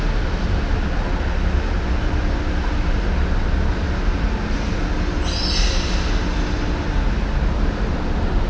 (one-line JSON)
{"title": "cologne, butzweilerhof, moving stairs, exit swedish furniture company", "date": "2009-07-05 11:55:00", "description": "not visible on the map yet - new branch house of a swedish furniiture company - here recording of the moving stairs at the exit\nsoundmap nrw: social ambiences/ listen to the people in & outdoor topographic field recordings", "latitude": "50.98", "longitude": "6.90", "altitude": "49", "timezone": "Europe/Berlin"}